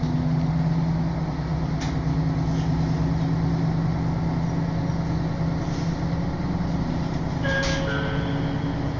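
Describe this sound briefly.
Interior sound of a diesel railcar on the non-electrified Soya Line pulling away from a station: a steady engine hum, rising as it takes power, over the running of the train.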